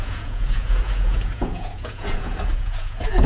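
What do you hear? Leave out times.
Soft rustling and handling of padded winter clothing as coats are unzipped and taken off, with small knocks.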